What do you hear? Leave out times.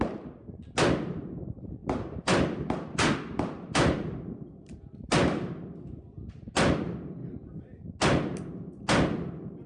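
Gunshots from several guns at a shooting range.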